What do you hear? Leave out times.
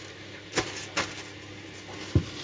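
Hands at work in a kitchen during bread-making: continuous rustling and crinkling with scattered light clicks and knocks, over a steady low hum.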